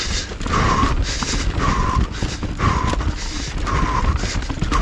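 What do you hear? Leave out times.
Mountain bike ridden hard down a loose, rough dirt trail: tyres on dirt, the bike clattering and rattling over ruts, and wind buffeting the camera microphone.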